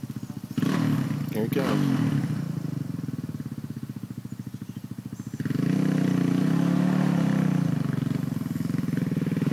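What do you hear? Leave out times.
Dirt bike engine idling steadily with a fast, even pulse.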